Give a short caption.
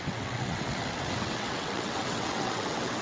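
Ocean surf breaking on a sandy beach, with wind on a phone microphone: a steady, even rushing noise.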